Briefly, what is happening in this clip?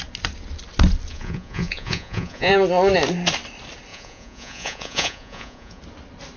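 Trading cards and their plastic holders being handled, with scattered sharp clicks and rustles.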